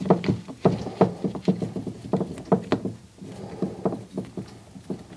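Irregular metallic clicks and knocks from a small hand tool working the star screws out of a Bosch K-Jetronic fuel distributor's metal body, roughly two to four a second.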